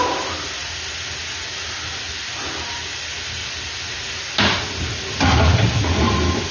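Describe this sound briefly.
A sewer inspection camera being pushed down a drain line, with water running through the pipe.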